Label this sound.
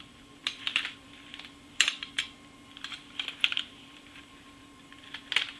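claw glove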